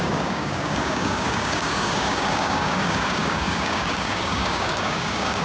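HO-scale model train running along the layout track: steady noise of its wheels rolling on the rails and the locomotive's motor.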